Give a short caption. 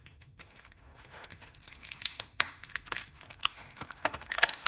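Thin clear plastic toy packaging crinkling and crackling.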